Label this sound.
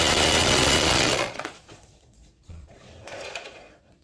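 sewing machine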